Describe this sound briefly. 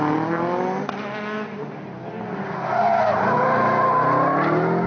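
Rally cars driven hard one after another through tight turns: engines revving up and dropping back again and again as they change gear, with tyres squealing.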